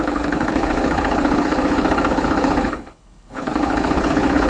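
Electric household sewing machine stitching a seam through quilted fabric with a steady, rapid needle rhythm. It stops for about half a second about three seconds in, then starts up and runs again.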